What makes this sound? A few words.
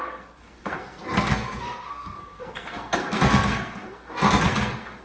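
motorcycle kickstart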